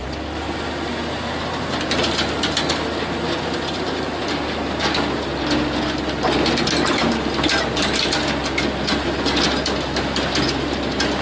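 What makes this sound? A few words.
swamp buggy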